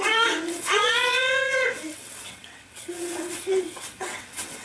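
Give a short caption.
A small child's high-pitched squeals in play, about four rising-and-falling cries.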